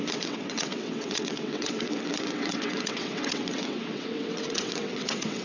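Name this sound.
wheel hoe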